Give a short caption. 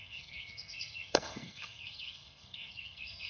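Songbirds chirping and singing throughout.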